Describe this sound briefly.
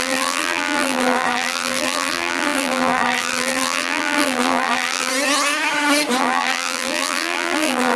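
Tether car's small two-stroke model engine running flat out as the car circles on its wire.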